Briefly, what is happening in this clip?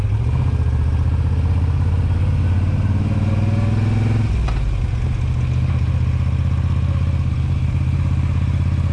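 2021 Moto Guzzi V7 850's air-cooled transverse V-twin through Mistral short aftermarket silencers, running on the road.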